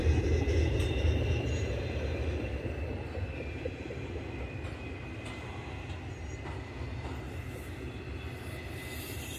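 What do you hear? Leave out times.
Intermodal freight cars loaded with highway trailers rolling past on steel wheels.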